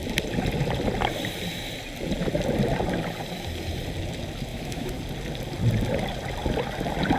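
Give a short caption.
Underwater breathing of a scuba diver.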